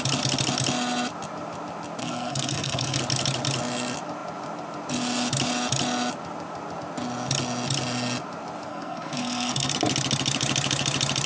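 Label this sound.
printer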